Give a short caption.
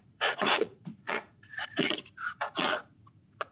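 A man's shaky, halting breaths and sniffles as he chokes up with emotion.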